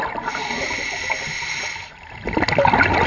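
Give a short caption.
Underwater scuba regulator breathing.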